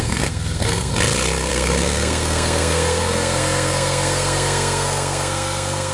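Motorcycle engine revving hard, then the revs falling away into a steady, lower running note that slowly gets quieter near the end.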